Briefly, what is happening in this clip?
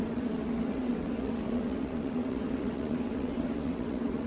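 Gravity-feed spray gun hissing steadily as it sprays epoxy primer over car bodywork, with a steady low hum underneath.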